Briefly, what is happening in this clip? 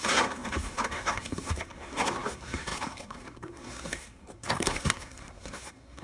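Paper and cardboard packaging being handled: an instruction sheet rustling and a cardboard box insert sliding and scraping, in irregular bursts with scattered sharp clicks and knocks.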